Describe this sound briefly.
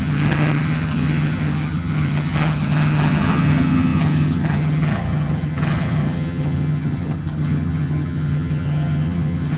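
ATV engines of a Kawasaki Brute Force 750 and a Polaris 800 crawling over rocks, the engine note rising and falling again and again as the riders throttle up and ease off over the ledges.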